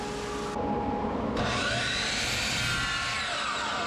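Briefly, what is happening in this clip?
Workshop dust collector's blower motor coming up to speed and running with a steady hum.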